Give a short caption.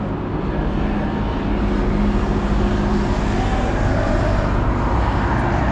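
Road traffic: a motor vehicle's engine and tyres passing close by.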